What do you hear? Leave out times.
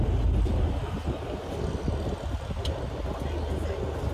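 Outdoor ambience.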